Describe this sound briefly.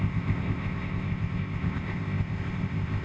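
Homebuilt light aircraft's engine and propeller running steadily in cruise flight, mixed with wind rush over the airframe.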